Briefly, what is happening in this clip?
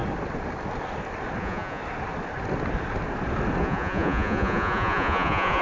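Wind rumbling on the microphone of a moving bicycle.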